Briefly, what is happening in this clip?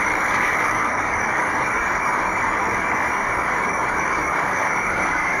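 The Spitfire Mk.IX's Rolls-Royce Merlin V12 runs steadily in flight, mixed with the rush of airflow, heard from on board the aircraft.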